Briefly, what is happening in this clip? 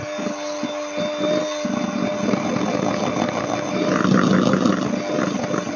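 Electric hand mixer running at its highest speed, its twin beaters whipping eggs and sugar into a thick, pale foam in a stainless steel bowl: a steady motor hum with the churning of the batter.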